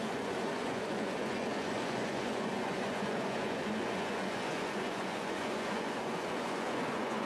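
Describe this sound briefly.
LHB passenger coaches rolling steadily past a platform as an electric-hauled train accelerates away, with continuous wheel-and-rail noise. Heavy rain falls throughout, mixed into the sound.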